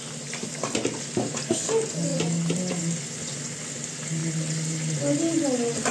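A metal spoon scooping cooked rice out of a metal bowl, with small scrapes and clicks of the spoon against the bowl, over a steady hiss.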